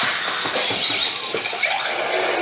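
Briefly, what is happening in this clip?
Robosen self-transforming Optimus Prime robot's servo motors whirring, with dense clicking, as it converts itself from robot into truck mode.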